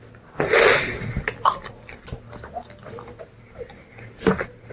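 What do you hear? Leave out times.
A person chewing a mouthful of a paneer tikka wrap with the mouth closed. Faint mouth clicks and smacks come now and then.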